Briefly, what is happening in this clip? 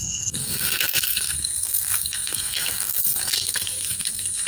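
Scattered small clicks and crinkling of things being handled.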